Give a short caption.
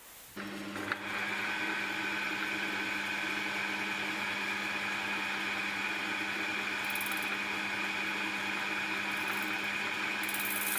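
Small clicks and rubbing from hands handling metal parts.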